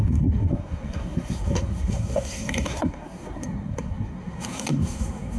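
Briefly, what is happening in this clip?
A few sharp clicks and dull knocks from hands pressing the overhead console's light buttons and handling the camera inside a car cabin.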